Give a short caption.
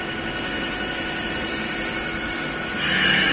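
CNC machining centre milling with a face mill under flood coolant: a steady spindle whine over cutting and coolant noise, starting abruptly.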